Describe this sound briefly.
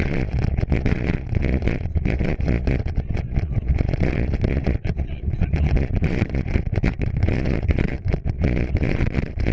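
Bicycle being pulled along a trail by dogs at speed: tyres rumbling over rough ground and wind rushing over the microphone, a steady, choppy rumble.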